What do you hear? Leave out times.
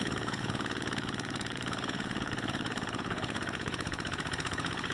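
Two-wheel walking tractor's single-cylinder diesel engine chugging steadily under load as it hauls a trailer of rice sacks through deep mud.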